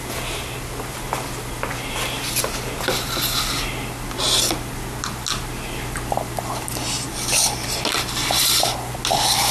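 Scattered clicks, taps and short rustles of paper and a plastic document stand being handled on an office desk, busier in the second half, over a steady low electrical hum.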